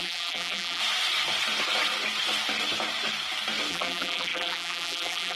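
Ginger-garlic paste sizzling steadily in hot oil in a pan, with a few light taps of a spoon as it is stirred.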